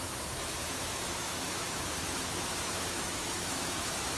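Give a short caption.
Fountain water splashing into its basin: a steady, even rushing hiss.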